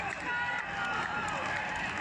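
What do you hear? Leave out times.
A crowd applauding and cheering, many voices shouting at once over steady clapping.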